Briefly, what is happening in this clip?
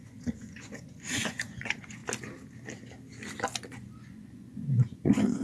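A shar-pei and pit bull mix dog eating soft food from a bowl, chewing and smacking in irregular bursts.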